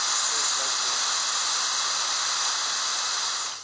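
Loud, steady hiss of compressed air blown into a Delphi DP200 diesel injection pump to raise its internal pump pressure, moving the torque-control levers. It cuts off near the end.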